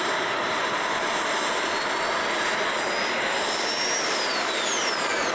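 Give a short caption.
Electric ducted fan of a model jet (JP 90 mm metal fan on 6S) whining as the jet taxis. The whine climbs slightly in pitch.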